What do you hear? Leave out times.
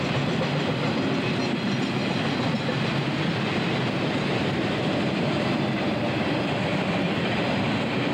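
Freight train of autorack cars rolling past close by: steel wheels running on the rails, a steady, unbroken rolling noise.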